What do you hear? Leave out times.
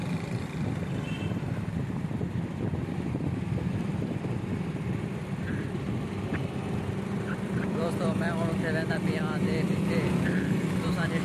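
Steady low rumble of road traffic, with motorcycles and other vehicles going by, continuous throughout.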